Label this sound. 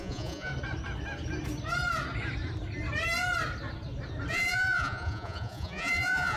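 fowl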